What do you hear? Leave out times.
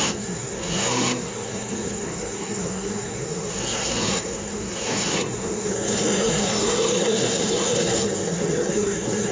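A bench grinder motor hums steadily while the curved steel blade of a forged sculpture adze is pressed against its emery wheel.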